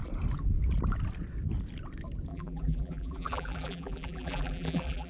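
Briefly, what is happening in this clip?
Shallow saltwater sloshing and splashing as a hooked redfish thrashes at the surface and is scooped into a landing net.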